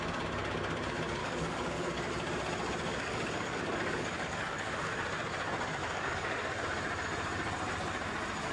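Tractor's diesel engine running steadily at idle, a loud, even rumble.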